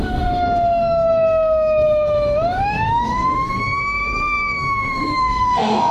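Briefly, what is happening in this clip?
Fire engine siren wailing.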